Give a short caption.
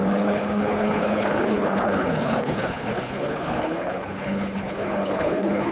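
Jet ski engine running hard.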